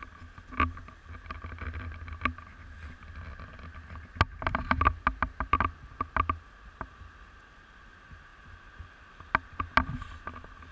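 Handling and clothing noise on a body-worn GoPro as the wearer crouches and moves: low rumbling rustles and knocks, with a quick run of sharp clicks about four seconds in. A faint steady hum sits underneath.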